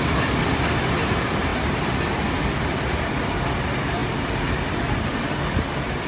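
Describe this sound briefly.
A moving passenger train heard from a carriage window: a steady rumble of wheels on rails with wind rushing past.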